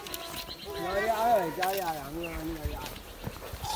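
A single drawn-out, wavering call, about two seconds long, starting about a second in, with a brief click partway through.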